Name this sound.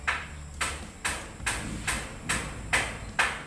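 tapping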